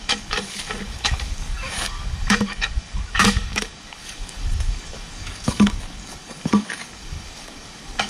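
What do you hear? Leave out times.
A steel cant hook knocking and clanking against a maple log as the log is levered and rolled over the ground, with footsteps in dry fallen leaves. The sharp knocks come in irregular clusters.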